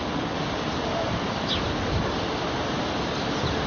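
Steady wind noise on the microphone, with one short bird chirp about halfway through.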